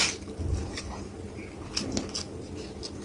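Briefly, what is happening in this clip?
Close-miked eating sounds: a person chewing a mouthful of curry and rice, with soft wet chewing between a few sharp crunches.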